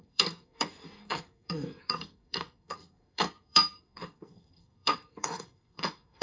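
Metal spoon clinking against a ceramic bowl while seasoned vegetables are stirred and tossed: irregular ringing clinks, about two or three a second.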